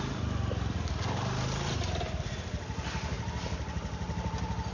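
Motorcycle engine running close by. It swells briefly between one and two seconds in, then settles into an even, rapid idle putter.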